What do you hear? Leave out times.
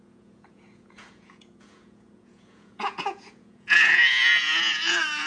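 Baby fussing and crying over a pacifier taken by its twin.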